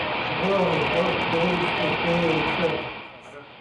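Indistinct speech from an operating-room recording made during awake brain surgery, over a loud steady hiss. Both drop away about three seconds in.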